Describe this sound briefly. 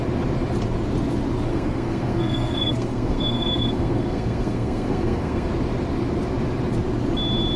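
Steady road and engine noise of a car at highway speed, heard inside the cabin while driving through a tunnel, with a steady low hum.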